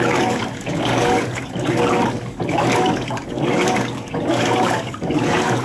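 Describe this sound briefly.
Hotpoint HTW240ASKWS top-load washer in its rinse agitation.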